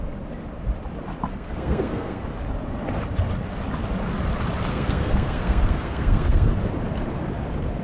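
Small sea waves washing against the boulders of a rock breakwater, with wind buffeting the microphone in low gusts.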